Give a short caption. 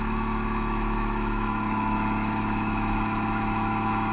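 Cummins QSM11 six-cylinder turbo diesel running on a dynamometer as load is brought on, from no load near 2,000 rpm up to full power.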